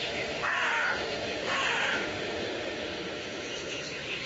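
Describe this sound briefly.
Outdoor ambience of small birds chirping.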